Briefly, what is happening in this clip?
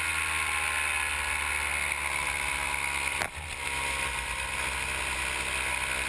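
Paramotor's Simonini two-stroke engine and propeller running steadily in flight, with wind rushing past.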